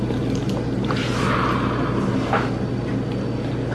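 A metal spoon stirring and scooping oatmeal in a ceramic bowl, with two faint clicks of the spoon against the bowl, over a steady low hum.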